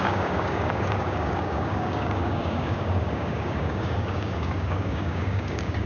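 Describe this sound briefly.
Full-size van's engine accelerating.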